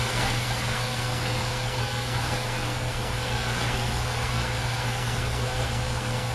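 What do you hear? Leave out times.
Diced chicken sizzling in a frying pan over a steady low hum, with a few light knocks as it is stirred.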